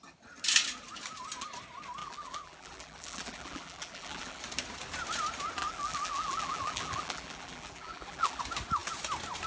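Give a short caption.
Pigeons taking off, their wings flapping and clapping in many quick claps.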